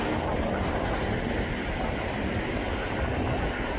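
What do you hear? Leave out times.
Boeing 777-200LR's twin GE90 turbofans at takeoff thrust.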